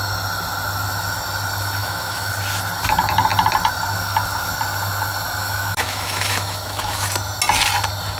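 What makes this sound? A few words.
spatula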